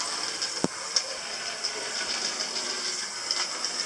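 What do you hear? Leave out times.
Hornby OO-gauge model train running on the layout: a steady electric motor whirr and hiss.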